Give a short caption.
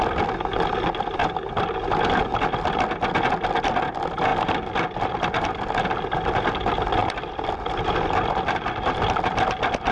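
Bullitt cargo bike clattering and rattling as it rolls over a rough forest trail, with many irregular knocks from the frame and cargo box over a steady mechanical hum.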